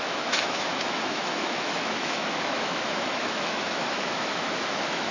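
Steady rushing of a river over rocks below the trail, even and unbroken. Two faint clicks, about half a second in and near the end.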